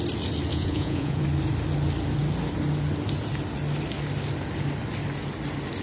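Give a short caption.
Garden hose spraying water onto soil and the concrete wall of a planter: a steady splashing hiss.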